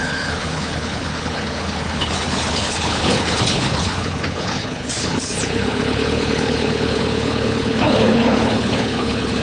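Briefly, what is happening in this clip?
Heavy diesel machinery, a JCB backhoe loader and a garbage truck, running steadily while the burnt rubbish is loaded.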